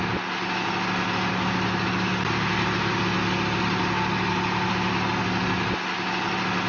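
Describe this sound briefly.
Heavy diesel engine of earthmoving equipment running steadily under work.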